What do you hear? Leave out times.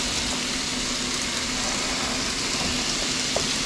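Fish fillets sizzling in hot oil in a frying pan, a steady hiss, with a plastic spatula now and then clicking and scraping against the pans as the pieces are flipped skin side up.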